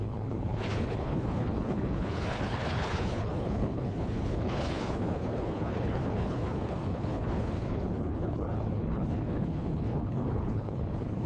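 Loud wind rushing over a helmet-mounted camera's microphone outside a jump plane's open door in flight, gusting harder a few times in the first half. Beneath it is a low, steady drone from the aircraft's engine, which drops away about two-thirds of the way in.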